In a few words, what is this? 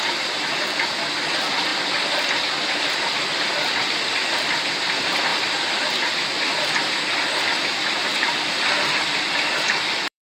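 cutting machine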